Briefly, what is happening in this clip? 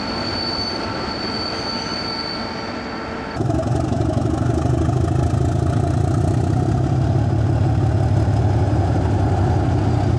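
ČKD six-axle 'Čmelák' diesel locomotive (T 669 / T 679.1 class) running under power as it pulls passenger coaches past: a steady low engine sound with a whine rising in pitch, over the rolling of the wheels.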